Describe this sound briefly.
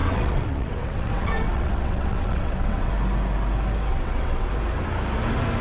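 Arbos tractor's diesel engine running steadily under the load of a plough, heard from inside the cab.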